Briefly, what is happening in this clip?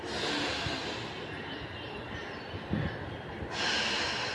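Slow, deep breaths drawn in and pushed out through the nose with one nostril held shut, as in alternate-nostril pranayama breathing.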